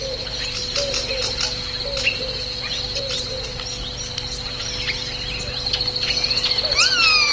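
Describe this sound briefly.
Film soundtrack ambience: a steady high-pitched chirring drone and scattered light clicks.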